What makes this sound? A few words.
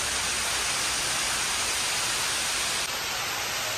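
hiss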